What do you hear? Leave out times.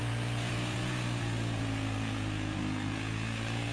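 Arctic Cat 500 4x4 ATV's single-cylinder four-stroke engine pulling hard through deep mud and water.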